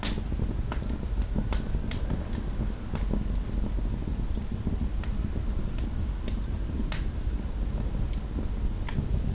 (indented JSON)
{
  "title": "My Dining Room, Reading, UK - lighting a fire",
  "date": "2015-01-26 13:24:00",
  "description": "The first time a fire has been lit in the dining room for a few years; it was a bit smoky but very nice to see flames in the grate and to feel briefly connected to the old soundscape of this house - the pre-central-heating soundscape. Mixed with 2015 police sirens.",
  "latitude": "51.44",
  "longitude": "-0.97",
  "altitude": "55",
  "timezone": "Europe/London"
}